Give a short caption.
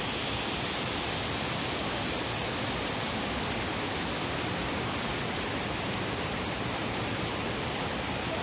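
Rushing mountain stream pouring over boulders in a whitewater cascade, a steady roar of water.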